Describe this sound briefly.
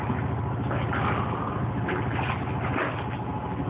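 A steady low mechanical hum.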